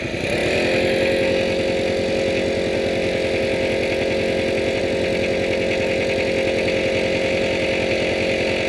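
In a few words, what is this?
engine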